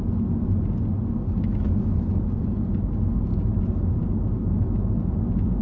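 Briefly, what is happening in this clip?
Car cabin noise while driving: a steady low engine and road rumble heard from inside the car.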